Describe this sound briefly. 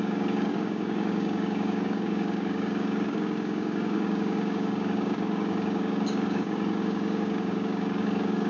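Honda CRX Si's four-cylinder engine idling steadily on its first start.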